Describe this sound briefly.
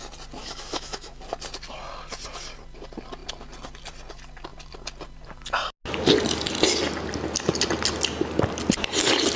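Close-miked chewing and crunching of crispy breadcrumb-coated fried chicken: a run of small crackles and clicks with a few louder crunches.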